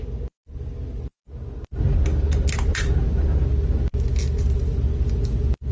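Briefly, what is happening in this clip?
Scissors cutting paper: a handful of separate sharp snips over a low steady hum, the sound dropping out briefly several times.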